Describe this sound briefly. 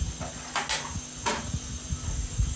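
A small wooden jewellery box and bangle boxes being handled: a few light, sharp clicks and knocks.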